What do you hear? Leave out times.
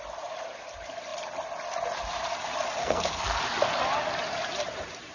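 Kenai River water flowing and rippling steadily, with a few short knocks.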